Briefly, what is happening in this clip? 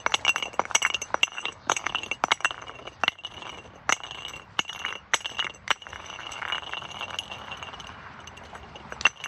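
Glass bottles clinking and knocking against each other, each knock ringing on in a high tone, with a few louder crashes of glass breaking.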